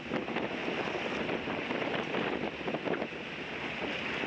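Bow wave rushing and splashing along the hull of a C&C sailboat heeled under sail, with wind buffeting the microphone.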